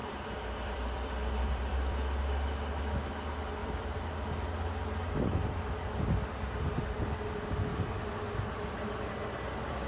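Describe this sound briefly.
Metra bilevel commuter coaches rolling past close by, wheels rumbling on the rails.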